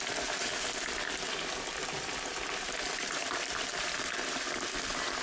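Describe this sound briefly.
Battered crappie chunks frying in smoking-hot grease.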